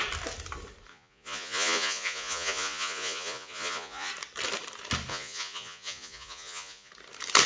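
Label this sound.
plastic bag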